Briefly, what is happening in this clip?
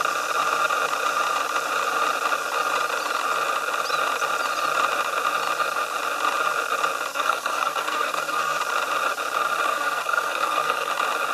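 A steady mechanical hum with hiss, unchanging throughout.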